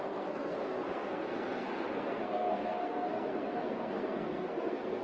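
Freight train cars rolling past, a steady noise of steel wheels on rail, with a faint brief tone from the wheels a little past the middle.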